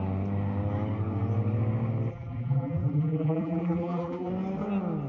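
Racing car engines in the 1.6-litre class accelerating out of a tight hairpin, several engines overlapping; one climbs steadily in pitch and then drops sharply near the end.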